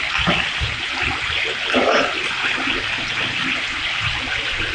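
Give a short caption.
Masala sizzling and bubbling in a kadai with a little added water, being fried down while a spatula stirs it and now and then knocks and scrapes against the pan.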